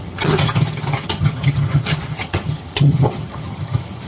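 A deck of Lenormand cards handled in the hands: a quick run of card flicks and rustles, then a card put down on the table with a soft slap about three seconds in.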